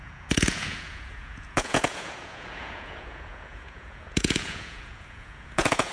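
Small aerial fireworks bursting overhead: four volleys of sharp cracks, each a quick run of several pops, with echo trailing each.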